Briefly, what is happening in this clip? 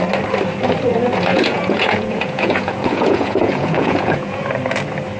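Irregular clicks, taps and knocks of hands working on the plastic housing of a battery backpack sprayer as a small battery and its wires are fitted inside, over a faint steady hum.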